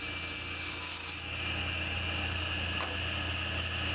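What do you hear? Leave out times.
Table saw with a 10-inch blade running and ripping a board of sheet material fed along the fence: a steady motor hum with a high whine from the blade in the cut.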